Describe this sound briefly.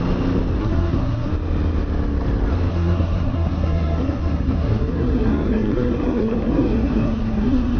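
Triumph Speed Triple 1050's inline three-cylinder engine with Arrow aftermarket exhausts, heard from the rider's seat.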